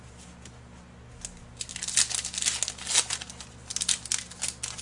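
Foil Pokémon BREAKthrough booster-pack wrapper crinkling and tearing as it is ripped open by hand: a dense run of crackles that starts about two seconds in. A steady low hum runs underneath.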